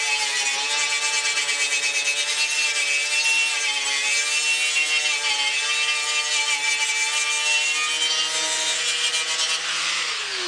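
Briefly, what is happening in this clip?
Angle grinder with a knotted wire cup brush scrubbing paint and rust off a painted truck grille to prepare it for primer. The motor whines steadily under the scratchy wire noise.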